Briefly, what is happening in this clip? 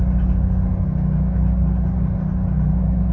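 Steady low mechanical drone, like a motor running without a break, which she guesses is outdoor tree work, someone sawing a tree. A few faint clicks sound over it.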